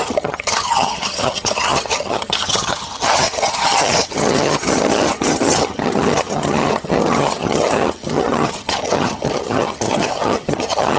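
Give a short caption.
Close-miked crunching of a green block of foam ice (freezer-frost ice), bitten off and chewed in a dense, continuous run of crisp crunches.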